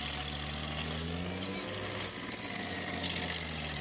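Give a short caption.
Vermeer 502 stump grinder running hard, its cutter wheel grinding into a tree stump. The engine's pitch sags and recovers several times as the cutter wheel takes load, over a steady hiss of chipping wood.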